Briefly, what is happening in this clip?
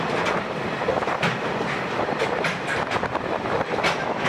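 Freight train wagons rolling past at close range: a steady rumble with the wheels clicking rapidly over the rail joints.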